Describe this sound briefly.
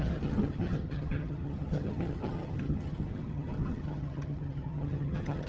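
Cabin noise of the Umisachi Yamasachi diesel tourist railcar running along the line: a steady low rumble with wheels clicking and rattling over the track.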